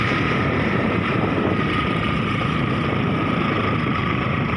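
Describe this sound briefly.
Motorcycle engine running at road speed, heard with steady wind noise on the microphone while riding.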